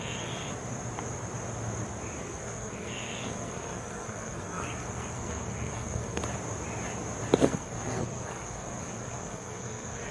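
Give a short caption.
Steady high-pitched chorus of crickets.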